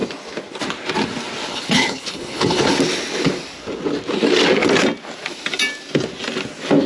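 Rummaging through parts on a workbench: a string of uneven knocks and clatter as objects are picked up and set down, with a couple of short ringing metallic clinks.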